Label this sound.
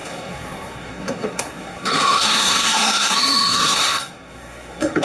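cordless drill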